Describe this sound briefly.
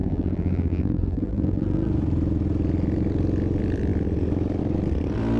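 Yamaha Raptor 700R sport quad's single-cylinder four-stroke engine running under load while riding across sand.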